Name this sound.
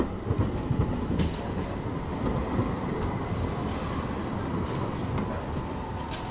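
tram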